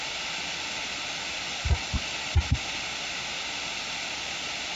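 Computer keyboard spacebar pressed twice, about two seconds in and again half a second later, each press a pair of dull low knocks, over a steady faint hiss.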